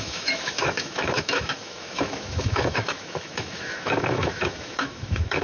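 Spatula scraping and knocking against a frying pan while stirring a thick onion-tomato masala with spice powders, in irregular clicks and scrapes.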